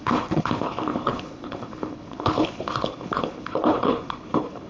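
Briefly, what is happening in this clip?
A fork mashing banana in a bowl: irregular clicks and taps of the fork against the bowl, mixed with soft squishing of the fruit.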